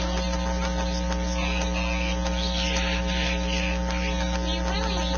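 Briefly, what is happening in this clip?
Steady electrical mains hum with a stack of buzzing overtones, unchanging throughout, with faint irregular sounds above it.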